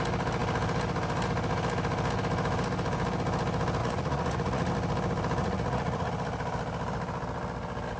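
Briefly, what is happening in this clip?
Diesel generator engines running on a cold start.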